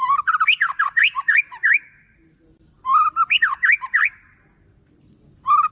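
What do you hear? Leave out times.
White-rumped shama singing.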